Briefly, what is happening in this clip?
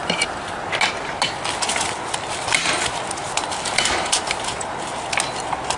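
Gasoline chainsaw revving and running at full throttle as it cuts into a large tree trunk, its pitch sagging under load.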